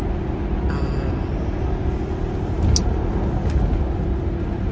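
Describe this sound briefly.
Steady road and engine rumble inside the cabin of a moving car, with a constant low hum.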